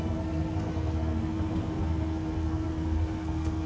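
Steady flight-deck noise of a Boeing 737-500 climbing after takeoff: a continuous rush of airflow and CFM56 engine noise with a low rumble and a steady hum, and a couple of faint clicks.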